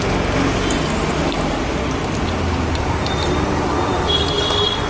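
Food sizzling in a hot pan: a steady hiss with scattered small pops.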